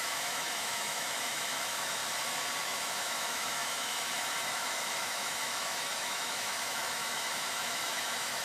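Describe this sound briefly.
Handheld blow dryer running steadily on heat: an even rush of blown air with a faint motor whine.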